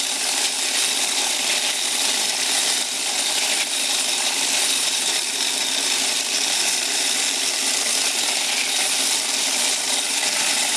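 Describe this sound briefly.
Motorized coin counter running steadily with quarters rattling through it.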